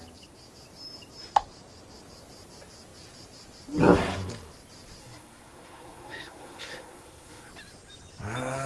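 Donkey braying once, loud and brief, about three and a half seconds in; faint bird chirps follow a few seconds later.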